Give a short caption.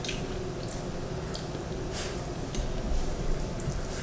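Tableware clinking during a meal: scattered light taps and clicks of spoons and fingers against plates and bowls.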